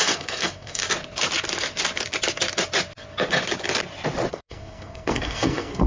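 Plastic snack wrappers crinkling and rustling in quick clicks as packets are packed into a plastic bin, then a sharp clack about three and a half seconds in as a bamboo lid is set on it. A few low knocks of lids on storage canisters near the end.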